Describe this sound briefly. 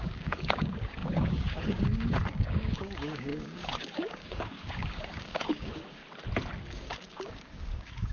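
Canoe paddling on a lake: the paddle dipping and pulling through the water with small splashes and knocks against the hull, under a gusty low rumble of wind on the microphone.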